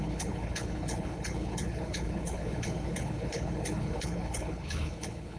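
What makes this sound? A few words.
car indicator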